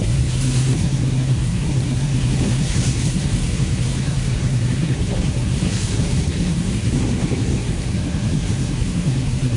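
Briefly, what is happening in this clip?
Fishing vessel's engine running steadily under way: a constant low drone with a strong, unchanging hum, with light wind on the microphone.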